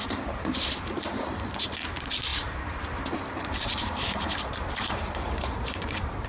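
A sheet of paper being folded by hand on a table into a paper airplane: irregular soft rustling as it is slid and lifted, with a few sharp crisp ticks as the folds are pressed, the clearest about two and four and a half seconds in.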